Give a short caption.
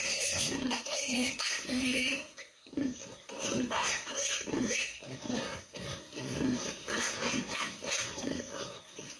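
A sow and her litter of suckling piglets grunting, a rapid string of short grunts and squeaks at the teats.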